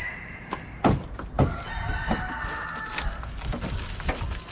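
A rooster crows once, a drawn-out call starting about two seconds in. A few sharp knocks come before and during it.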